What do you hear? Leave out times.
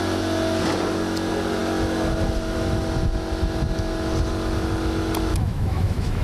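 A vehicle engine running at a steady pitch, a low hum with several held tones over street noise.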